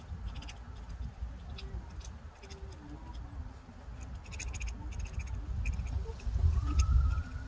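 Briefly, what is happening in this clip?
Street ambience.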